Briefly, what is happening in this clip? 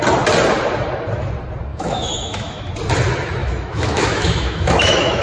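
A rally on a squash court: about a dozen sharp cracks and thuds as the ball is struck by the rackets and hits the walls and floor, each ringing in the hall, with a few short high squeaks from shoes on the wooden floor.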